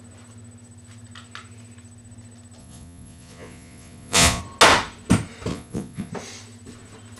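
A thrown object hitting something hard and clattering down: two loud knocks about half a second apart, a third, then a few fainter knocks coming quicker and fading out, as of the object bouncing to rest.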